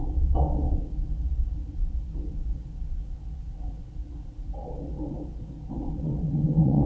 Grand Glaize Bridge, Valley Park, Missouri, USA - Grand Glaize Bridge
Recording from geophone attached to metal fitting of fence to bridge over Grand Glaize Creek.
Missouri, United States, 8 August 2021, ~15:00